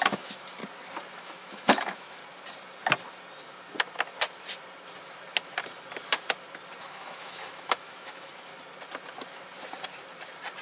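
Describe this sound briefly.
Scattered plastic clicks and knocks from an air filter being seated in the air box and the box lid and intake hose being fitted back on, some in quick clusters, over a faint steady hum.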